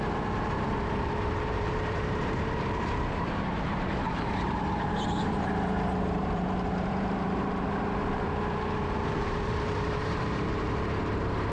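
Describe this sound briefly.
Go-kart engine running at speed on a kart track, heard from the driver's helmet. Its pitch drifts gently up and down as the kart slows for corners and picks up on straights.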